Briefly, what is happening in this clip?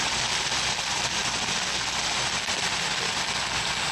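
Country ham slices frying in a skillet over a wood-burning Solo Stove: a steady sizzling hiss.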